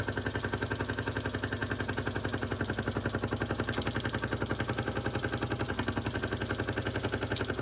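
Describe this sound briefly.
Antique Ernst Plank live-steam toy engine running fast: a rapid, even clatter of exhaust beats and moving parts.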